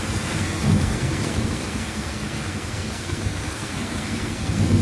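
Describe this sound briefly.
Thunderstorm: steady rain hissing, with low thunder rumbling in several swells.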